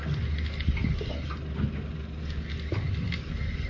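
Spinning reel being wound in against a hooked fish on a jig. A steady low hum runs underneath, with a few light knocks and ticks.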